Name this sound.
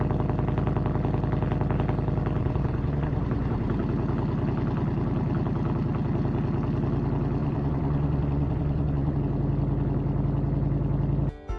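car engine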